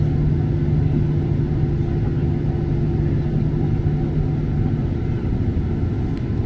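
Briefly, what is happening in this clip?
Cabin noise of a Boeing 737-800 taxiing, its CFM56-7B engines at idle: a steady rumble with a constant low hum, heard from inside the cabin.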